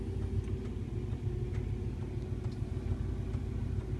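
1956 Chevrolet Bel Air engine idling smoothly and steadily, a low even hum with a faint tick now and then.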